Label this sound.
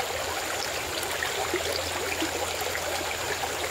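ambience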